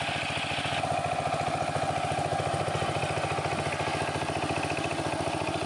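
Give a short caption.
Walk-behind power tiller's single-cylinder diesel engine running loudly with a rapid, steady chugging beat as its cage wheels churn through paddy mud.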